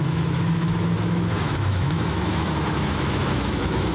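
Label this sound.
car engine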